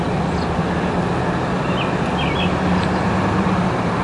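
Steady hum of street traffic with a constant low drone, and a few short high chirps near the start and about two seconds in.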